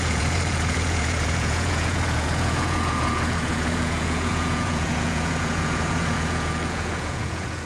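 Toyota Supra MK3's 7M-GTE turbocharged straight-six idling steadily. The sound fades out in the last second.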